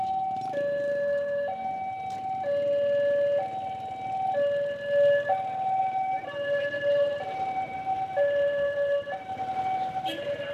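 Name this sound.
siren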